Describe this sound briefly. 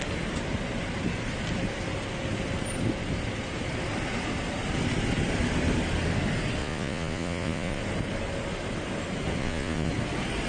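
Road traffic on a busy city street: a steady rumble of passing cars and trucks, with a faint wavering engine hum.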